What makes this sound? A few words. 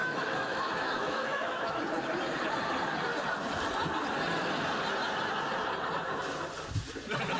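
audience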